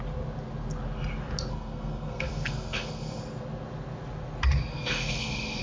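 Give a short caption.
Scattered clicks of a computer mouse and keyboard keys over a faint steady hum.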